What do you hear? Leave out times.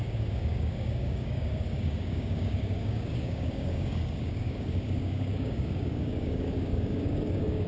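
Steady low rumble of a car engine and road noise, the engine note rising and falling gently.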